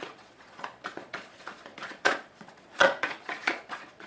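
A deck of Grand Jeu Lenormand fortune-telling cards being shuffled by hand, the card edges rustling and flicking against each other in quick irregular clicks, with a couple of sharper snaps about two and three seconds in.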